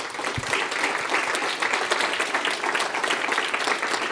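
Audience applauding, with many hands clapping at once in a steady patter.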